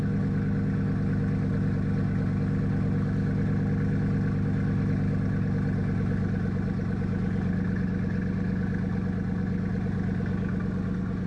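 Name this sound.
car engine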